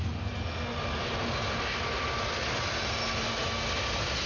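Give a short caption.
Double-stack intermodal freight train's well cars rolling past with a steady low rumble.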